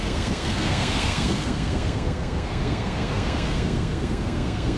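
Sea waves breaking and washing among concrete breakwater blocks, with a hissing splash surging about half a second in and a smaller one midway. Underneath is a steady low rumble of wind buffeting the microphone.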